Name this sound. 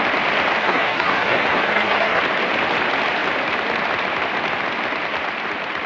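applause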